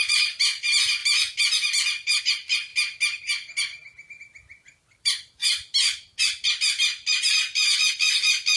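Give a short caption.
Southern lapwing calling.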